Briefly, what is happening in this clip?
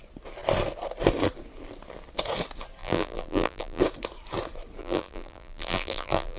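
Crunching bites and chewing of soft powdery ice coated in matcha green tea powder. There are many close crackly crunches, with several clusters of louder bites.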